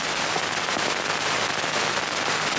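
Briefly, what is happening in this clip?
Steady hiss of an old film soundtrack, with a few faint scattered clicks and crackles.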